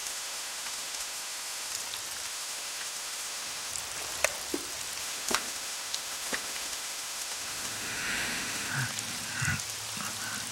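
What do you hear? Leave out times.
Steady rain falling, with scattered sharp drop hits.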